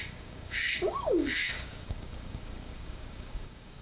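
Girls' voices shrieking in three short, shrill bursts, with a falling vocal swoop about a second in, right after singing together.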